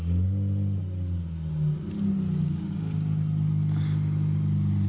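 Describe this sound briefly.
3.6-litre V6 of a 2015 Dodge Charger SXT through aftermarket Flowmaster mufflers, heard at the tailpipes: the engine is blipped again and again, each rev rising and falling quickly over the idle drone.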